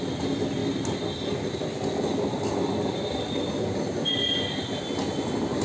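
Indian Railways express passenger coaches rolling past on the track, a steady rumble of wheels on rail with occasional faint clicks. A thin high tone sounds for about a second near four seconds in.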